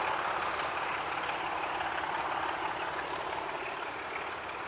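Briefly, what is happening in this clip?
A diesel-hauled train going away along the line, its engine and running noise fading steadily.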